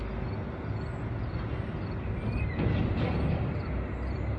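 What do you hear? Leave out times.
Outdoor background noise.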